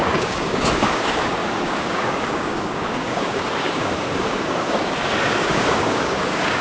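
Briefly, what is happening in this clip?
Whitewater rapids rushing around an inflatable kayak, with water splashing against and into the boat and wind buffeting the microphone.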